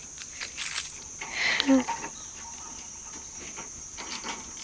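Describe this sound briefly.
Steady high-pitched insect chirring, with light footsteps and small clicks on asphalt.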